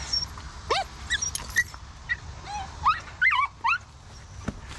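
Puppies whining and yipping: a string of short, high calls that sweep up and down in pitch, bunched in the first four seconds.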